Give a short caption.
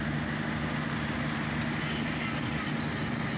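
Engine of a truck-mounted rail welding machine running steadily with a low hum.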